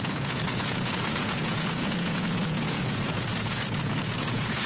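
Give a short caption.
Supercharged nitro-burning engine of an AA/FA fuel altered drag car running loud and steady at idle, with rapid firing pulses and no revving.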